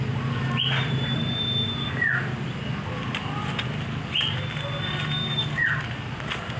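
A faint bird call, given twice: a long, thin, steady high whistle, then a short falling note, with a few soft ticks near the end.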